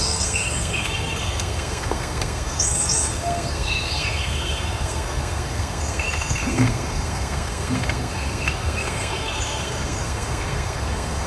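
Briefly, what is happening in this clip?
Outdoor ambience.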